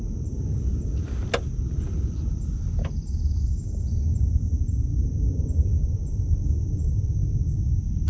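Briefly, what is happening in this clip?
Summer swamp ambience: a steady high-pitched insect drone with faint, evenly spaced ticks above it, over a low rumble.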